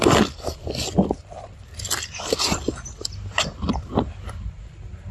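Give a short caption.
Irregular crunching and crackling of dry leaves and twigs, many sharp cracks at an uneven pace.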